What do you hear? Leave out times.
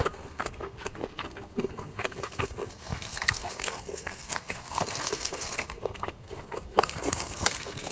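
Close-miked eating sounds of pork kimchi stew eaten with a spoon: wet chewing and mouth clicks throughout.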